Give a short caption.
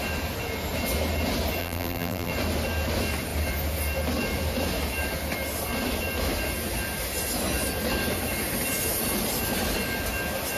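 Freight train of autorack cars passing at close range: a steady rumble of steel wheels rolling on the rails, with faint high ringing tones running through most of it.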